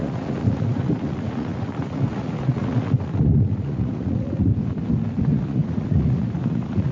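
Heavy rain pouring down, with a loud, unbroken low rumble under it.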